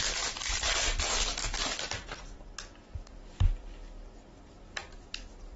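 Foil wrapper of a trading card pack crinkling and tearing as it is opened, for about two seconds. Then quieter handling of the cards, with a few light clicks and one thump, the loudest moment, near the middle.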